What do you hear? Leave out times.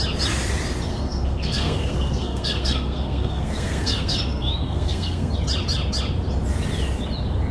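Small birds chirping, short high chirps in quick runs repeating over and over, above a low steady hum.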